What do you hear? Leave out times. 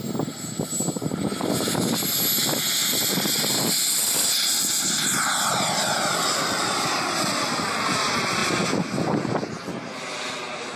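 Jet Central Rhino model gas turbine of a Comp ARF Typhoon RC jet at full power on its take-off run.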